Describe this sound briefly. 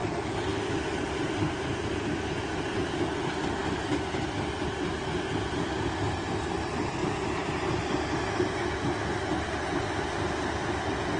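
Rebel mobile jaw crusher running under load, crushing concrete blocks: a steady, loud mechanical din of engine and rattling broken concrete, with small irregular knocks.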